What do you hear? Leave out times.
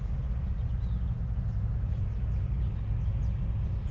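Steady low rumble of wind buffeting an action-camera microphone while riding an electric scooter, with a few faint high chirps over it.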